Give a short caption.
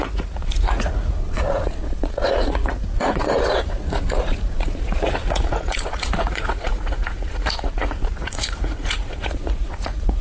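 Close-miked ASMR eating sounds: a person chewing and biting food, heard as a dense run of small mouth clicks.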